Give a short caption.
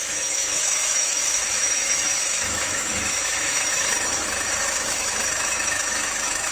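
Reciprocating saw with a Diablo Steel Demon blade cutting through black steel pipe: a steady, loud rasping of the blade sawing the metal, with a constant high whine.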